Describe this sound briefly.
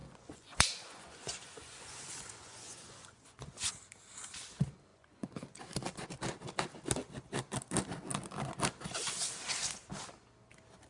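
Packing tape being peeled and torn off a cardboard box, with scraping, taps and crinkling as the box is handled. There are several longer rips.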